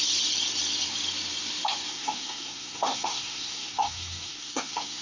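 Frozen chopped shallots and green peppers hitting a hot oiled frying pan: a sizzle that is loudest at first and dies down steadily, with a handful of light metal clinks against the pan from about one and a half seconds in.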